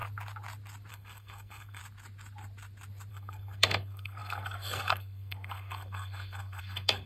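Small rabbit feeding from a plastic bottle cap: a fast, faint run of tiny nibbling clicks and scrapes, with two sharper clicks, one about three and a half seconds in and one near the end.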